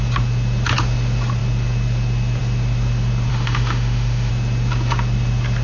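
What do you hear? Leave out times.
Typing on a Cooler Master MasterKeys Pro L mechanical keyboard with linear Cherry MX Red switches and thin ABS keycaps. A few isolated key presses come first.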